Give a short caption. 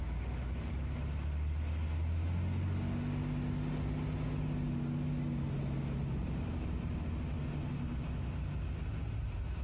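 City bus engine running, heard from inside the moving bus as a loud, steady low rumble.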